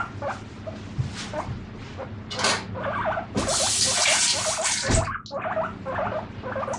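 Abyssinian-mix guinea pig making a run of short, repeated squeaks, several a second. A tap runs briefly near the middle, and there is the odd clink of dishes being washed.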